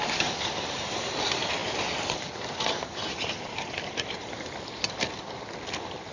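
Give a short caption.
Crabs in thick masala being stirred in a large metal kadai with a metal spatula and perforated ladle: scraping and scattered sharp clinks of metal on the pan over a steady sizzle.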